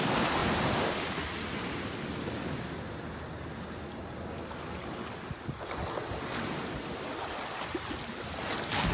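Small ocean waves breaking and washing up a sand beach, a steady hiss of surf. A softer wash comes just after the start, and a bigger wave breaks with the loudest crash about eight and a half seconds in.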